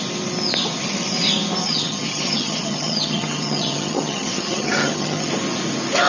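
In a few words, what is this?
bird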